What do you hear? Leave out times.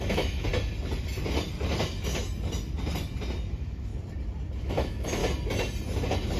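Freight train cars (boxcars and covered hoppers) rolling slowly past, a steady low rumble of wheels on rail.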